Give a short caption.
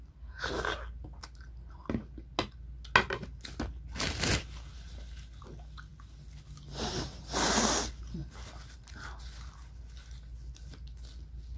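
Passion fruit being eaten from the shell with a metal spoon: scattered crunches of the seeds being chewed and a few sharp spoon clicks, with quiet gaps between them.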